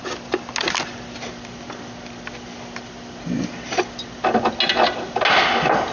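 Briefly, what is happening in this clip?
Hands and tools working on the accessory drive belts and pulleys in a car engine bay.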